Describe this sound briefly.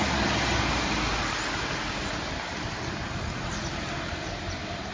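Fire engine passing close by.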